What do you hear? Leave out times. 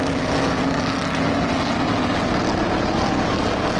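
A pack of Ford Crown Victoria stock cars racing on a dirt oval, their V8 engines running loudly, with pitch rising and falling as the cars accelerate through the turns and pass.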